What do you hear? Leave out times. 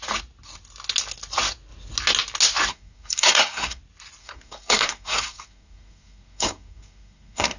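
Thick, clay-textured slime worked by hands, stretched, folded and poked, making irregular sharp crackling pops and sizzling clicks in bunches, with quiet squishing between them. The slime is really sizzly.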